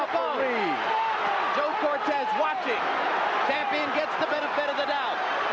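Boxing arena crowd cheering and yelling during a heavy exchange, many voices overlapping at once.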